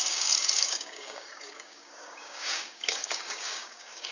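Kitchen tap running into a plastic cup in a stainless steel sink, stopping about a second in. A few seconds later, water is poured from the cup into a slow cooker of beans in a short splashing trickle.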